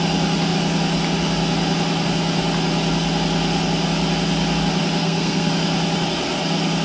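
Extruder stepper motor of a Bowden extruder feeding 1.75 mm filament through the PTFE tube into the hot end during a test extrusion. It makes a steady whine at one pitch, which dips briefly about six and a half seconds in.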